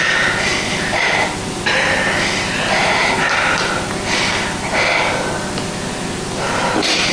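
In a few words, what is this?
breathing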